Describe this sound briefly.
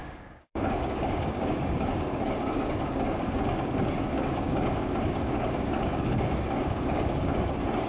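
Class 751 diesel-electric locomotive's six-cylinder ČKD engine idling steadily at a standstill. The engine note is even and unchanging, with no change in revs.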